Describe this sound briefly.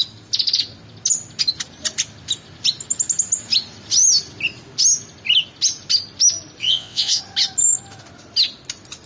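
Male Van Hasselt's sunbird (konin) singing.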